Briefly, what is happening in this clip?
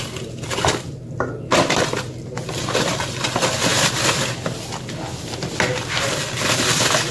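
Flour bag rustling and crinkling as whole-wheat flour is shaken out of it into a steel bowl, with a soft hiss of pouring flour.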